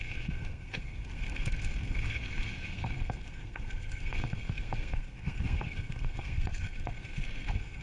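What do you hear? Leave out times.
Mountain bike ridden fast down a rough dirt trail: a constant clatter of knocks and rattles as the bike goes over bumps and roots, with tyres running on dirt.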